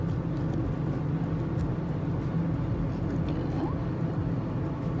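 A fork mixing and mashing filling inside a foil-wrapped baked potato, giving scattered light clicks and scrapes, over a steady low hum.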